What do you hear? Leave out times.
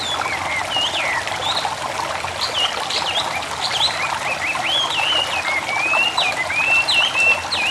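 A babbling stream trickling steadily, with birds singing over it in quick high chirps and twittering phrases.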